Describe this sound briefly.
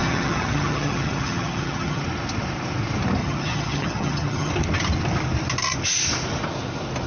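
Steady engine and road noise heard from inside a moving vehicle, with scattered rattles and clicks from the cabin.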